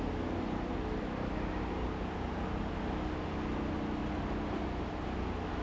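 An engine running steadily at idle, a low even drone with no change in speed.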